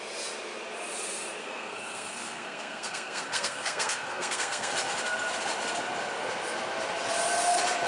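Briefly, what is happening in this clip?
SEPTA Silverliner V electric multiple-unit train accelerating out of a station past the listener. Whining tones rise in pitch as it picks up speed, and the wheels clatter over the rail joints.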